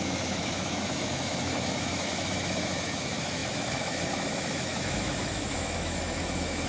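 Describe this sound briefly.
Crawler rotavator's engine running steadily under load as its rotary tiller churns a flooded rice paddy.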